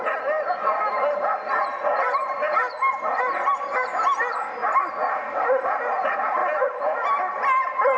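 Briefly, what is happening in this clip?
A chorus of many sled dogs barking, yipping and howling in excitement. It starts abruptly and runs dense and loud.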